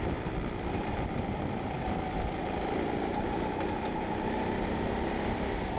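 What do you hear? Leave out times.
Racing kart's engine heard from on board the kart, running hard with its pitch rising and falling as the kart accelerates and slows, over rough low rumble and wind noise.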